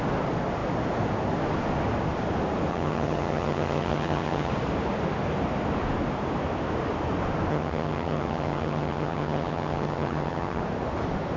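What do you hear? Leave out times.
Fast river water rushing over rocks in white-water rapids, a steady, loud wash of noise.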